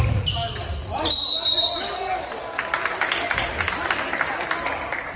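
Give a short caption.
Basketball being dribbled and bouncing on the hardwood court of a large gymnasium during a game, with voices of players and spectators throughout.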